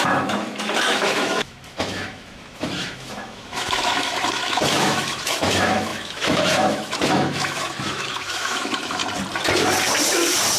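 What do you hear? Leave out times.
A toilet bowl clogged with toilet paper, water sloshing and splashing as a foot stamps down into it, with the toilet flushing. First a few scattered knocks.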